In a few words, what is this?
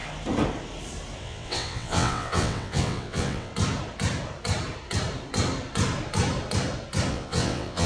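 hammer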